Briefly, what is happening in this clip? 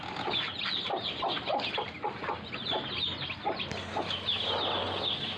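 Mother hen clucking in short repeated calls over the continuous high peeping of her newly hatched chicks. The clucking is her food call, teaching the chicks to eat.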